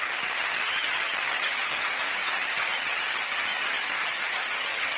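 An audience applauding, steady dense clapping.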